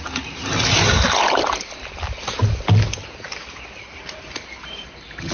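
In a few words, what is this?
water splash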